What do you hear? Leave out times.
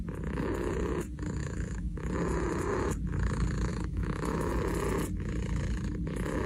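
Domestic cat purring steadily while its head is combed, a sign of contentment.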